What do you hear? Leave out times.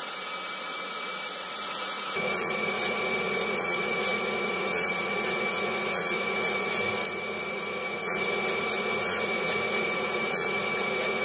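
A woodworking machine runs with a steady high whine and hiss.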